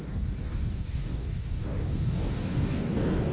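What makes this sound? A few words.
wind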